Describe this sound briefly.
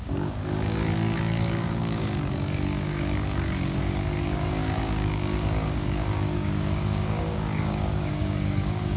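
ATV engine running steadily as it pulls through deep muddy water. Its pitch sags and recovers a few times.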